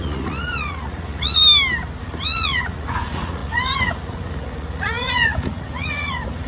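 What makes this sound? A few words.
kitten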